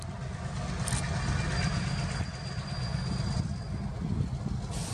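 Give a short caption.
Union Pacific diesel locomotives rumbling under power as they pull a local freight slowly, with wind buffeting the microphone.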